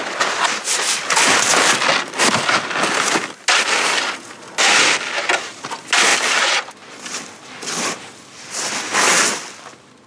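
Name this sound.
snow scraping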